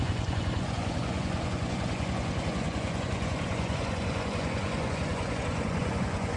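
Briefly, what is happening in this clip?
Engine-driven water pump running steadily at a constant speed, with water gushing out of its flat discharge hose and splashing onto the ground.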